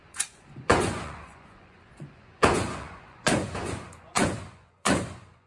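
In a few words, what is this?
rifle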